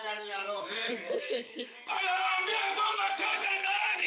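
A man's raised voice calling out, then from about two seconds in several voices shouting together, louder, in a hall with some echo.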